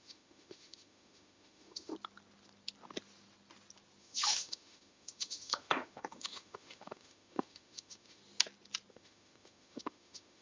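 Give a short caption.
Masking tape pulled off the roll and torn, with scattered small crackles and clicks as tape and wire are handled.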